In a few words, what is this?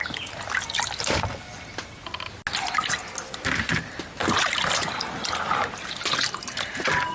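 water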